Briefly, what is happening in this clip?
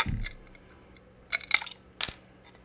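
Hand-cutting sheet glass: short scratchy strokes of a glass cutter scoring the glass, with sharp clicks as pieces are handled and snapped off with pliers.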